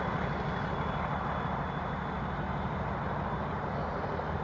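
A pair of Class 37 diesel locomotives, their English Electric V12 engines working hard as they pull away with a heavy train, the engine sound slowly fading as they draw away.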